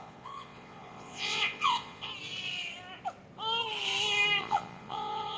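Newborn baby with respiratory distress syndrome crying: a brief cry, then four longer wails of about a second each, with short breaths between them.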